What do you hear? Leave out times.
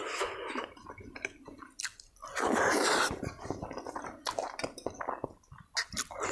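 A person eating noodles close to the microphone.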